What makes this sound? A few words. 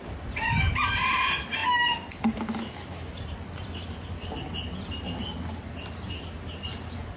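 rooster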